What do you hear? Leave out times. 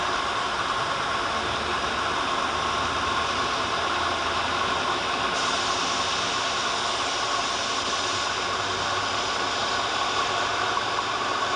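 A pair of Cne diesel-electric locomotives working in multiple, their diesel engines running as they haul flat wagons through a station. A steady hum and hiss.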